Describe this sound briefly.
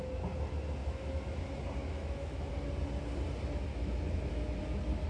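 Seibu 2000 series electric train running, its traction motor and gear whine rising steadily in pitch as the train gathers speed, over a constant low rumble from the running gear on the rails.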